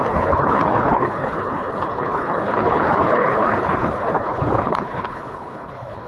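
Hurricane wind gusting with driving rain and buffeting the microphone. It rises and eases in waves, then dies down near the end, with a sharp click about four and a half seconds in.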